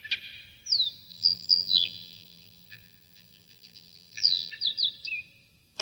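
Birds chirping: short, high chirps that sweep down in pitch, in two clusters about a second in and again past four seconds. A sudden loud rush of noise starts just before the end.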